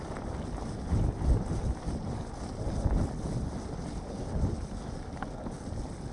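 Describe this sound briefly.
Wind buffeting the microphone of a mountain biker's action camera while riding, over the rumble of the bike on rough ground, with irregular low thumps from bumps in the trail.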